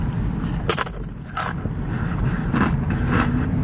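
A tortilla chip loaded with guacamole being bitten: two loud crisp crunches about half a second in, then fainter crunching as it is chewed.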